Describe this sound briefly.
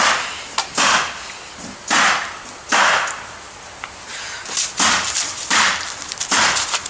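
Woman doing a set of pull-ups on a wooden backyard pull-up frame.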